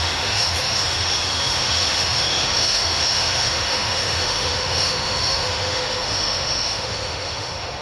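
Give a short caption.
Dassault Falcon 900EX's three Honeywell TFE731 turbofans running at low taxi power: a steady high-pitched jet whine over a low rumble.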